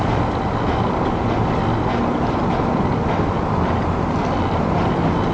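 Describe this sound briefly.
Steady low rumble of distant vehicle traffic, with a few faint clicks.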